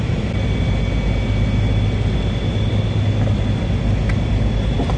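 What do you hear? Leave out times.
Steady drone of rooftop air-conditioner outdoor units running: a low, even hum with faint steady high tones above it and a few faint clicks.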